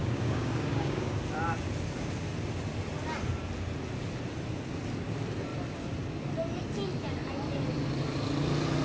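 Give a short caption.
A steady low rumble throughout, with a few light crinkles from plastic bags of fishing lures being handled.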